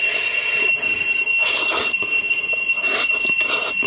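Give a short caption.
Close-up mouth sounds of a man eating rice and spicy noodles with his hand: wet chewing and noodle slurps with a few sharp clicks.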